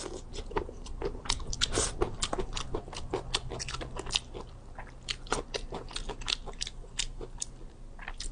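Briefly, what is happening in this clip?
Close-miked chewing and biting of a braised lamb leg: wet mouth clicks, smacks and tearing bites of meat, coming in quick irregular bursts.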